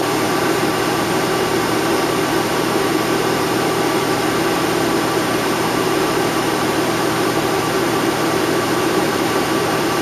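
Steady background hiss with a faint low hum, with a couple of small ticks just after the start; the light brush strokes on the toenail are not distinctly heard.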